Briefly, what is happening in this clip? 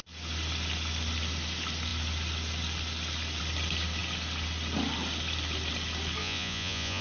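Steady low hum with an even hiss from a clay handi of chicken curry cooking on a stove.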